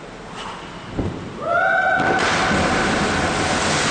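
Jump off a 10-metre diving platform holding a fabric flag as a parachute: a soft thump about a second in, then from about halfway a loud rush of air with a steady whistling tone over it.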